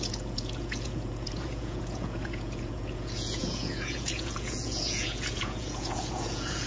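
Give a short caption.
Water from a salon shampoo-bowl hand sprayer running through long wet hair and splashing and dripping into the basin while fingers work the hair, rinsing out a relaxer. The spray swells in several short bursts over a steady low hum.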